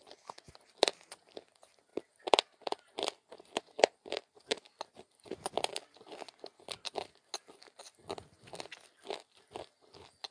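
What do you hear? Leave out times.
Close-miked chewing of baked clay (Punjabi mitti) cookies: a steady, irregular run of short dry crunches.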